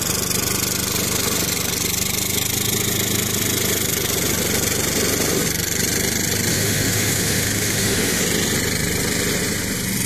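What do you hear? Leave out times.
Ferrari 95RS tractor's Lombardini 40 hp diesel engine running steadily while driving a rear-mounted rotary brush cutter through tall grass and reeds, over the hiss of the cutter.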